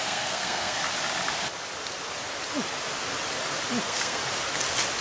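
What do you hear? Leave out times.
Steady rushing noise, like a nearby stream, with light rustling of leaves and a few small snaps and clicks as tangerines are picked from the branches.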